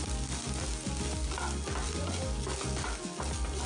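Wooden spatula stirring and scraping boiled rice around a nonstick frying pan in repeated strokes, with ghee sizzling faintly under the rice.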